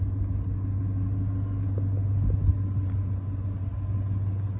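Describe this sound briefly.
Ford 6.2-litre gas V8 idling steadily, a low even rumble, with a few light clicks and taps over it.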